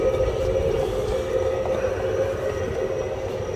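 Model train running past on its track: a steady motor hum over a rumble of wheels on rail, slowly fading as the coaches go by.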